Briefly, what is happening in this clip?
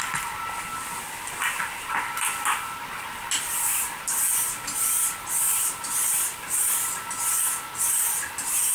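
A Henckels stainless straight razor being stropped on a hanging strop.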